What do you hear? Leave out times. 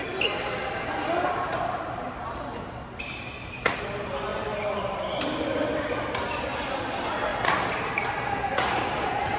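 Badminton rackets striking a shuttlecock in doubles rallies.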